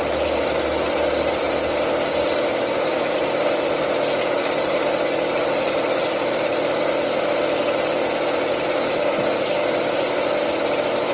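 16mm film projector running, a steady mechanical whir and rattle of its mechanism. A low hum under it drops out about two seconds in and comes back near the end.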